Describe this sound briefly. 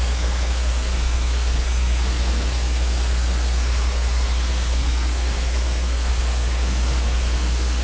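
Steady hiss with a constant low hum underneath, unchanging throughout: the background noise of a recording microphone left open between words.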